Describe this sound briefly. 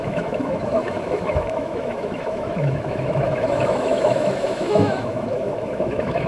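Muffled underwater sound picked up through a camera's waterproof housing: steady water noise with gurgling from scuba divers' regulators, and a few brief hissing bursts of exhaled bubbles.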